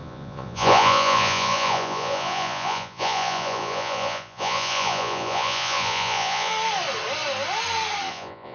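Power drill running under load as it bores through the sheet-steel floor pan of a 1932 Ford sedan body, its whine rising and falling as the bit bites. It starts about a second in, pauses briefly twice, and stops just before the end.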